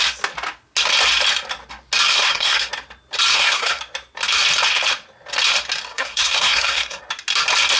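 Glass marbles clattering and rattling around inside the plastic hopper of a vintage Marx Cat's Eye marble game, in bursts of about a second, one after another with short breaks between.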